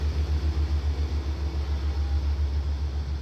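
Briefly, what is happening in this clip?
Diesel engine of a train at the platform running steadily, a deep constant hum.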